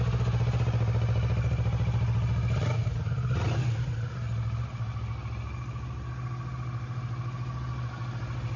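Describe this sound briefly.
Kawasaki Versys 650 BS6's parallel-twin engine idling steadily through its stock exhaust.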